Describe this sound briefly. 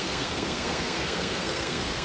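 Water running over a small spillway: a steady, even rush of falling water.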